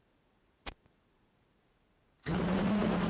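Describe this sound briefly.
FPV quadcopter's brushless motors spinning up as it is armed.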